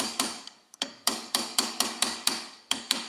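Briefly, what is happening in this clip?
Small brass hammer tapping a brass punch to drift a HIVIZ rear sight sideways into the dovetail of a Ruger 10/22 barrel.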